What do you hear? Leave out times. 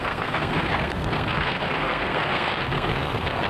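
Steady wind noise rushing over the microphone of an off-road vehicle driving over desert dirt trails, with the vehicle's running and tyre noise underneath. The wind rush swells and eases over the run.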